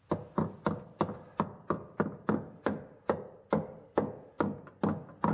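A hammer tapping a steel retaining clip into place on a brake hose bracket, with quick repeated strikes about three to four a second, each ringing briefly.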